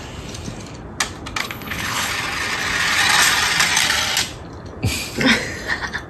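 Light plastic clicks and clatter of small plastic toy ducks being picked up and set onto the track of a duck stair-climbing slide toy, with a stretch of soft rustling in the middle.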